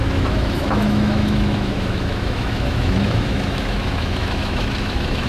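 Steady low rumble of nearby car engines running.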